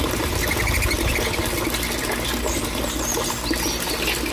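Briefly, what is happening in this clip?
Finches giving short, scattered chirps over a steady background hiss.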